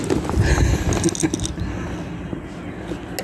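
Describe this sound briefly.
Cat eating dry kibble off paving stones.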